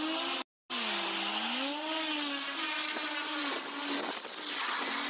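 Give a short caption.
Twin turboprop engines of a Twin Otter floatplane manoeuvring on the water. The two engines' pitches rise and fall separately and cross each other as the power is worked against the wind, over a steady hiss.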